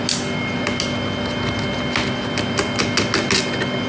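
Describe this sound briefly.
Light, scattered clicks and taps of a small screwdriver working hidden screws out of a laptop's plastic bottom case, with the little screws and the case being handled.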